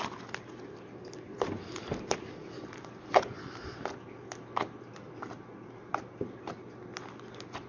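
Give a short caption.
Slime being stretched, squeezed and poked by hand, making scattered sticky pops and clicks.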